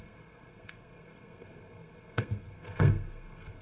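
A few sharp computer-mouse clicks, the loudest about three seconds in.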